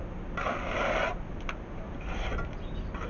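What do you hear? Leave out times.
Steel trowel scraping wet mortar off a hand board and along a wall top in short, irregular strokes.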